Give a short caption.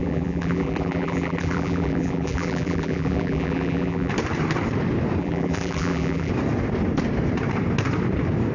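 Aerial fireworks display: shells bursting in quick succession, making a dense, steady low din with many sharp cracks and pops scattered irregularly through it.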